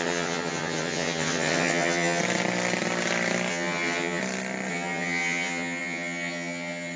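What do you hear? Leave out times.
Radio-controlled model airplane's engine and propeller droning in flight, its pitch wavering up and down as it manoeuvres.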